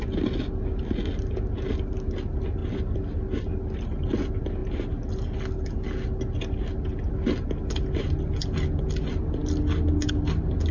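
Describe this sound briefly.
A ball of dry smoked Mandingo clay being crunched and crumbled: a steady run of small crisp cracks.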